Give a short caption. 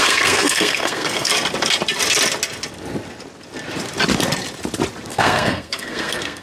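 Irregular rustling and crunching, in several separate bursts, of a person shifting about in snowy undergrowth and handling a wire fence.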